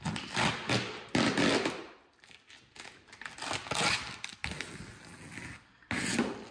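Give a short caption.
Green vinyl wrap being peeled off a Toyota Supra's painted body panels: irregular ripping and crackling as the film pulls away from the paint, in pull after pull with short pauses between.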